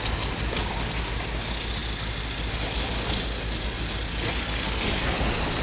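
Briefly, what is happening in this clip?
Lawn sprinkler spraying water: a steady hiss with a rapid, even pulsing, and a few brief louder splashes as the dog bites into the spray.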